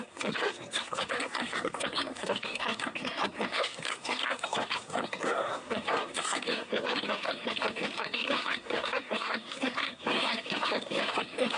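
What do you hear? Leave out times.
Close-miked chewing and slurping of sauce-covered octopus: a dense run of quick wet clicks and smacks.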